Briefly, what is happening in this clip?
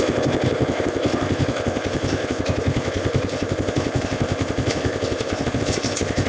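Motorcycle engine running at low revs, rolling slowly.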